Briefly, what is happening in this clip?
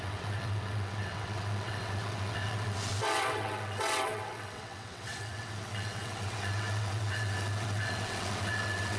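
Union Pacific freight train's diesel locomotives passing close by with a loud, steady deep engine rumble.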